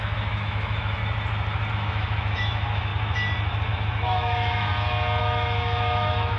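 HO-scale model diesel locomotive sound through a Broadway Limited Rolling Thunder subwoofer: a steady deep engine rumble, with a multi-note horn blast of about two seconds starting about four and a half seconds in.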